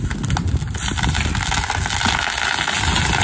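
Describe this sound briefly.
A tree being felled: wood cracking and snapping.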